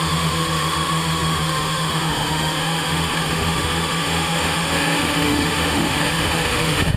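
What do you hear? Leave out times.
Radio-controlled model aircraft engine heard from an onboard camera, running steadily in flight with wind rushing over the microphone.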